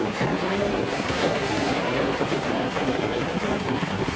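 Wind buffeting the microphone over the steady wash of small surf breaking and running up the beach.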